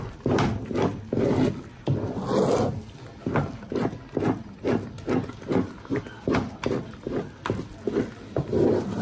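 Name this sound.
wooden spoon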